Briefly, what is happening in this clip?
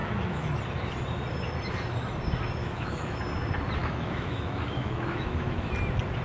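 Steady outdoor background noise with faint, scattered high bird chirps.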